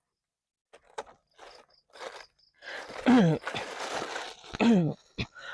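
A man coughing twice, hoarse and voiced with a falling pitch, about a second and a half apart, with faint rustles and clicks around them.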